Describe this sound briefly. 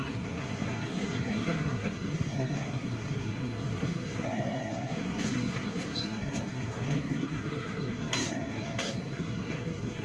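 Freight train of oil tank wagons rolling slowly past: a steady rumble of wheels on rail with an occasional clack at the rail joints.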